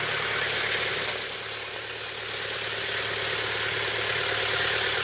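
Mercedes-Benz 220 D's four-cylinder diesel engine idling steadily.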